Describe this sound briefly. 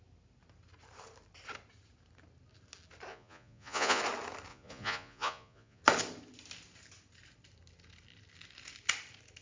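Scissors snipping repeatedly through lipstick and small decorations, with cut pieces and confetti dropping and scattering into a glass dish of slime, in separate bursts with short pauses.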